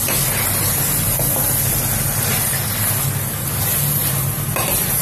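Marinated chicken pieces frying in coconut oil in a steel pan, a steady faint sizzle, while a steel spoon stirs and scrapes them, clinking sharply against the pan about a third of a second in and again near the end. A low steady hum runs underneath.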